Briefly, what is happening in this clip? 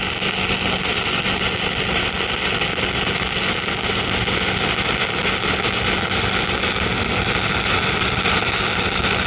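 Stick (shielded metal arc) welding arc crackling steadily through a vertical-up hot pass at about 95 amps, with a steady low hum underneath.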